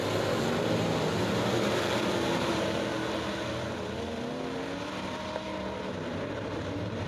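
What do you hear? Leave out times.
A pack of dirt-track modified race cars running their crate V8 engines around the oval, the engine notes rising and falling as they go through the turns.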